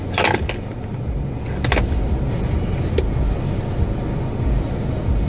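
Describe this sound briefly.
Steady low rumble inside a car cabin.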